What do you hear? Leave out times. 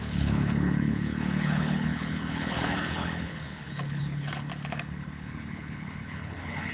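Car engine and road noise heard from inside the cabin while driving, a steady low hum that swells now and then.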